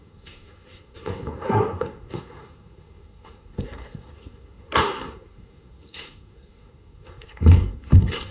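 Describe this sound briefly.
Close-up handling sounds: a plastic squeeze bottle handled and squeezed.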